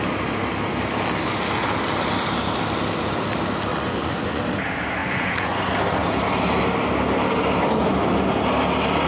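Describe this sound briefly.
A motor engine running steadily over a constant outdoor rumble.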